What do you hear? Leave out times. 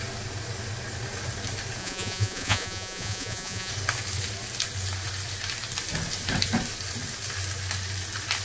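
Olive oil and vegetables sizzling in a hot frying pan, a steady hiss with scattered crackles and pops.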